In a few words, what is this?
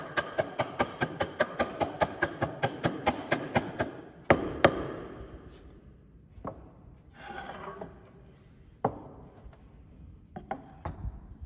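wood knocking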